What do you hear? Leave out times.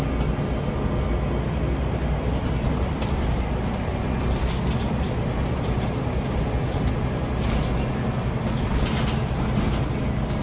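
Scania L94UB bus's DC9 five-cylinder diesel engine running steadily as the bus drives, with road noise, heard from on board.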